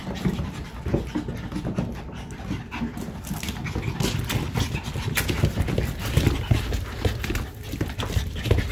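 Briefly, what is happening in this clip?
F1B mini goldendoodle puppies playing on a hard floor: many irregular clicks of claws and paws scrabbling, with panting.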